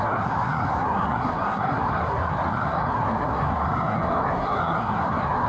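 Steady outdoor background noise, an even hiss with no distinct events, and a faint short falling whistle about four and a half seconds in.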